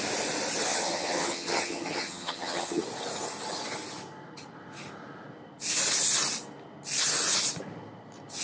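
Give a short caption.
Aerosol can of hairspray spraying.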